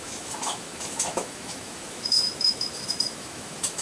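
Hand-held pistol-grip vacuum cupping pump working a clear suction cup on bare skin: a few soft clicks, then about two seconds in a quick run of short high squeaks as the trigger is pumped and air is drawn out of the cup.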